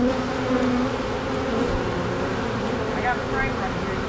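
A swarm of honeybees buzzing at a hive entrance: a steady, low drone of many wings.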